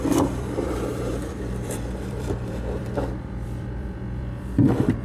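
Handling noise of small objects being moved about on a countertop: rustling, a few light clicks, and one sharp knock about four and a half seconds in followed by two smaller ones, over a low steady hum.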